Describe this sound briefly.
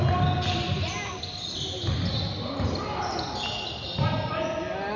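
Basketball being dribbled and bounced on a wooden sports-hall floor, with players' shouts over it, echoing in the large hall.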